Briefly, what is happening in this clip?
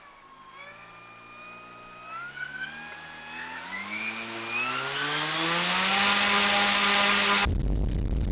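Large brushless electric motor (EA98) driving a 30-inch four-blade propeller spooling up to full power.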